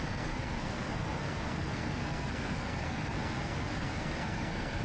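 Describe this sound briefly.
Small creek waterfall spilling over a low rock ledge into a pool: a steady rushing of falling water.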